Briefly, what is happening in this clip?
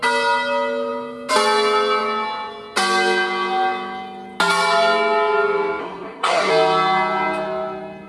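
Church bells from an eight-bell concerto in C cast by Luigi Cavadini, rung by hand with the bells swinging on their wheels. About ten single strokes come one after another, each a different bell ringing out and dying away.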